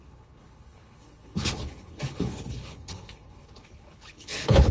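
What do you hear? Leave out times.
Heavy rubber truck tyres thudding as they are dropped and stacked.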